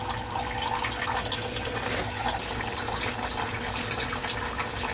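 Water running steadily from a curved fill tube into the shallow tray of a hydroponic ebb-and-flow flood table, splashing and trickling as the table floods.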